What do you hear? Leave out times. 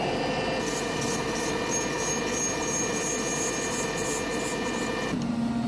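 A machine-tool motor spins up with a rising whine and settles into a steady run. After a cut, a grinding wheel grinds a spinning steel part, throwing sparks.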